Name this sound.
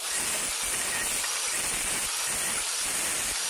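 angle grinder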